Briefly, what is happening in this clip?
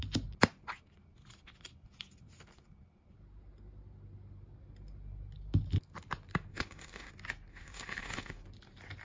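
Pink paper wrapping handled close to the microphone: rustling, crinkling and tearing in bursts, with a few sharp clicks.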